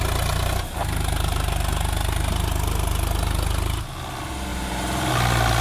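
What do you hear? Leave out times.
Sonalika tractor's diesel engine working under load as it tries to pull a loaded trailer out of deep sand.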